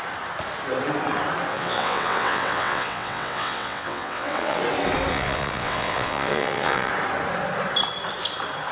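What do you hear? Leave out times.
Table tennis balls clicking against tables and bats, over a steady murmur of voices in a large hall.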